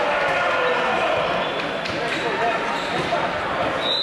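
Voices of players and spectators chattering in a large sports hall, with a few thumps of a volleyball bouncing on the court floor.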